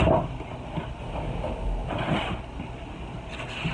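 Rummaging sounds: a light knock near the start, then faint rustling and a few small clicks as a cardboard box is picked up and handled.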